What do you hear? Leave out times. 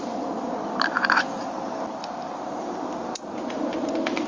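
Light metal clinks and clicks as a folding camping spoon is handled over a steel pot of coffee.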